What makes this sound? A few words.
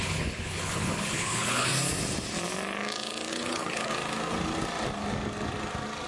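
diesel truck engine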